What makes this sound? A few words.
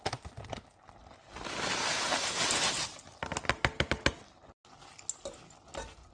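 pot stirring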